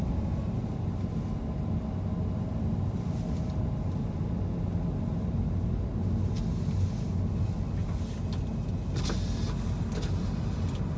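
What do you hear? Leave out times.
Car driving on city roads, heard from inside the cabin: a steady low rumble of engine and tyre noise, with a few faint clicks.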